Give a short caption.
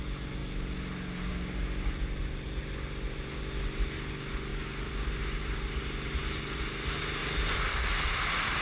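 A water skier is pulled up out of the water with a loud rush of spray. The Malibu tow boat's engine climbs in pitch as it accelerates.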